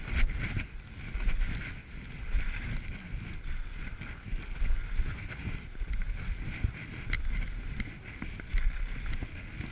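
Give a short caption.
Skis hissing through snow while wind rushes and buffets over a head-mounted camera's microphone.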